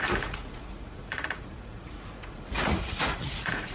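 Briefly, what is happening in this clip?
A room door being handled and opened: a string of sharp clicks and knocks from the latch and door.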